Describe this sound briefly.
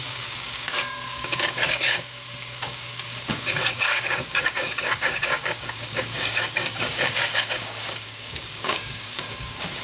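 Grated garlic frying in hot vegetable oil, sizzling steadily on medium-high heat. A metal spoon stirs it, scraping and knocking against the pot now and then.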